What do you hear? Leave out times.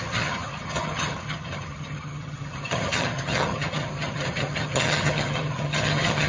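Komatsu PC200 hydraulic excavator's diesel engine running under load as it works soil, with repeated knocks and scrapes.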